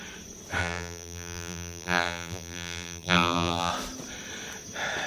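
A hiker breathing hard while walking uphill: four loud breaths about every second and a half, one with a slight voiced groan. Under them runs a steady high-pitched insect drone.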